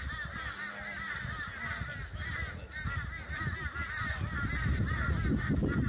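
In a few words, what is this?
birds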